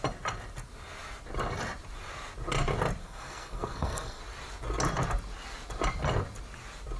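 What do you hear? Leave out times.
Head gland nut being spun down on a hydraulic cylinder barrel and tightened with a large wrench.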